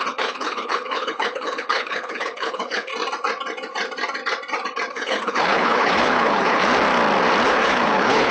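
Engine of a GMC compact pickup revved hard for about four seconds from a little past halfway, its pitch swinging up and down about twice a second, then dropping back near the end.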